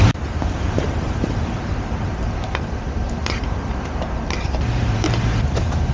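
Water pouring from a jug into a cast-iron Dutch oven for about half a second, cut off abruptly. Then a low steady rumble with a few scattered sharp clicks.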